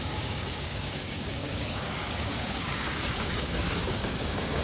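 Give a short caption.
Freight train of covered hopper cars rolling past close by.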